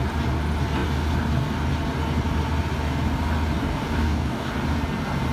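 Tracked hydraulic excavator's diesel engine running steadily as it digs soil, a constant low hum with no changes in pitch or loudness.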